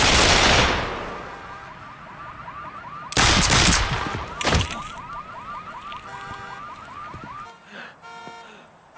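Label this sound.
gunfire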